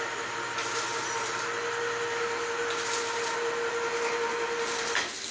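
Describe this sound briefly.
Electric wire-rope hoist motor running under load, winding the cable that drives the motorcycle lift platform through its pulley block.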